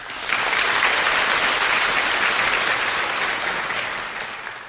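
Audience applause: a dense patter of clapping that starts suddenly and fades out near the end.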